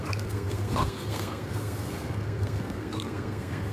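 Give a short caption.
Puppy play-biting and mouthing a hand: soft, scattered small clicks and wet mouthing noises, over a low steady hum.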